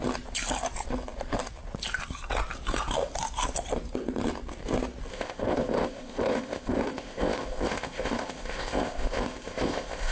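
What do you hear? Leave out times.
Hard clear ice being bitten and chewed.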